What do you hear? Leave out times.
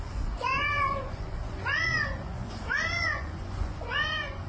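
A cat meowing over and over.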